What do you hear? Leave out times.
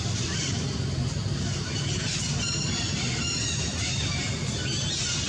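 Baby macaque giving repeated short, high-pitched squealing cries, several in a row with pauses between, over a steady low hum.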